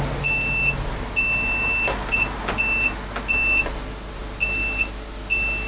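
Multimeter continuity buzzer beeping on and off about seven times in short and longer stretches, the last lasting over a second, with a few light clicks between. The beeps cut in and out because the broken neutral core in the power tool's mains lead only makes contact intermittently as the cable is worked.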